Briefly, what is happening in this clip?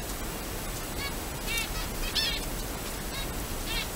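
Guinea pigs giving short, high squeaks in quick little groups throughout, while feeding, over a steady low hum.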